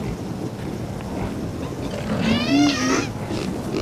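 Sound-designed Protoceratops call: one short, pitched squeal about two and a half seconds in, over a low steady rumble, as two of them shove head to head with their frills.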